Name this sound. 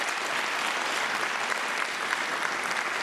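applause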